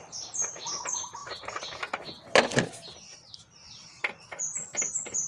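A bird chirping in the background, in runs of short, high, falling notes, over clicks and knocks from a hand fitting a new oil filter onto the engine; a loud knock about two seconds in.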